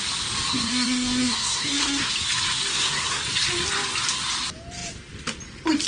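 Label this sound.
shower spray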